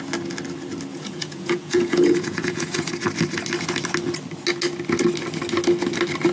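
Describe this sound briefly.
Handling noises: scattered clicks, taps and rubbing as a toothed rubber timing belt is worked onto small metal pulleys and a screwdriver turns the motor's mounting screws in a plywood box, over a faint steady hum.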